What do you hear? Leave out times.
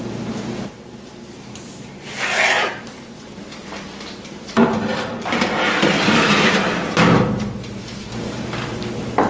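A metal baking tray slid over an oven rack: scraping.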